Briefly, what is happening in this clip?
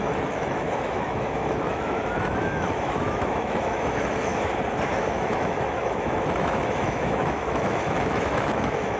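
A moving passenger train running at speed: a steady loud rumble and rattle of the wheels on the rails, heard at a carriage window.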